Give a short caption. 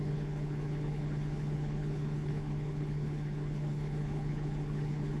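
Pushback tug's engine idling with a steady low hum.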